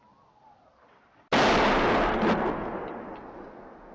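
A single close shell explosion about one and a half seconds in, loud enough to overload the microphone, its rumble dying away over the next two seconds.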